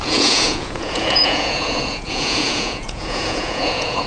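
A sharp nasal exhale close to the microphone about half a second in, over a steady high hiss.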